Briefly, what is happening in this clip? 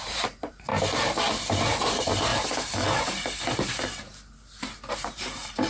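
Thin wooden rolling pins clicking and knocking against low wooden boards as flatbread dough is rolled out, in irregular taps throughout.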